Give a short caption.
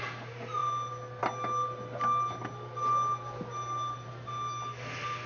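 Clicks and light knocks of a clutch master cylinder being worked by hand into place through the firewall, over a steady hum.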